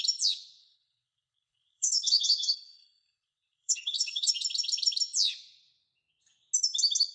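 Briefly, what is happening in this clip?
European goldfinch singing.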